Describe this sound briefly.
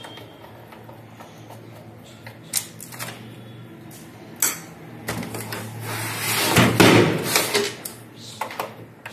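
Small screwdriver working the screws of an APC Back-UPS's plastic case, with scattered light clicks and taps of metal on plastic.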